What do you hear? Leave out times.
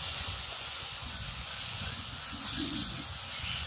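Onion-tomato masala frying in oil in a metal kadai, a faint steady sizzle; the masala has cooked down and the tomatoes have fully softened.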